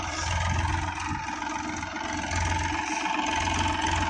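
Massey Ferguson 245 DI tractor's three-cylinder diesel engine running steadily under load as it pulls a trolley heavily loaded with green maize fodder.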